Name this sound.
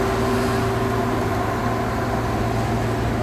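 construction machinery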